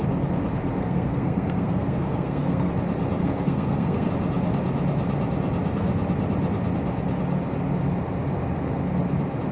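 Inside a JR Hokkaido KiHa 54 diesel railcar: its diesel engine running steadily with rolling noise as the train draws slowly into a station.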